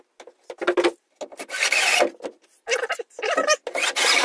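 Cordless drill with a long bit running in several short, stop-start bursts, boring into the plywood body.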